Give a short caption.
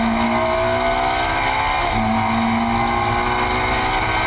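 Ferrari 458 Challenge's V8 engine heard from inside the cockpit at racing speed. It revs up in steps through several gears.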